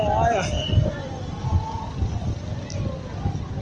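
Road traffic noise heard from a moving car: a steady low engine and road rumble. A voice calls out briefly in the first second.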